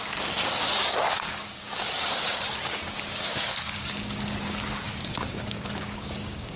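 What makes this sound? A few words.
waves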